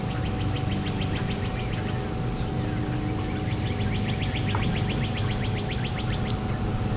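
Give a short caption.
Salt-marsh ambience: repeated trills of rapid, evenly spaced ticks from small wildlife, a few short bird chirps, and a steady low hum with a faint steady tone beneath.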